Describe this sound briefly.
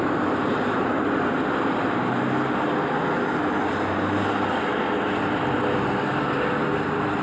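The 1960 MGA 1600 Roadster's four-cylinder engine and exhaust giving a steady drone as the car drives around at low speed.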